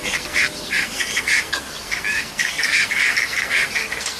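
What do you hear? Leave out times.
Eurasian magpies chattering.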